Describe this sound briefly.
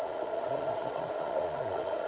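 Steady mechanical hum heard underwater in a diving pool, the kind of hum that pool pumps and circulation machinery carry through the water, with a couple of faint clicks.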